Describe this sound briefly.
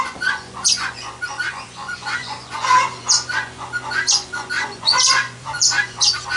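Chickens clucking over and over, with sharp high-pitched chirps mixed in and a steady low hum underneath.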